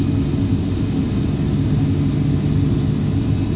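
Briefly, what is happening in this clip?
Airliner cabin noise on approach: the Boeing 777-200ER's GE90 engines and the airflow heard from inside the cabin as a deep, steady noise, with faint thin tones above it.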